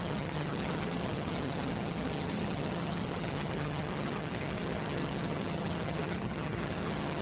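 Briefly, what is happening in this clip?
DJI Phantom 2 quadcopter's motors and propellers humming steadily, heard from the camera mounted on the drone in flight, with wind buffeting the microphone; the hum wavers slightly in pitch as the drone holds against the wind.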